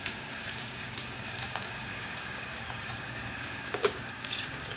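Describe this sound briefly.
Small plastic and metal parts of a Nokia 3110c being handled and fitted together by hand, with a few scattered faint clicks and taps.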